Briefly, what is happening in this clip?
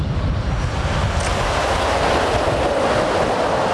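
Articulated lorry with a tipper trailer approaching and passing.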